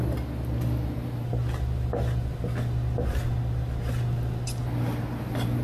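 Chef's knife chopping cuttlefish tentacles on a plastic cutting board: a few sharp knocks, the loudest a little over one and a half seconds in, among fainter taps, over a steady low hum.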